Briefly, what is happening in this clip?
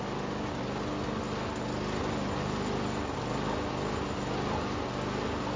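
Petrol walk-behind lawn mower engine, a small four-stroke, running loudly and steadily just after being pull-started.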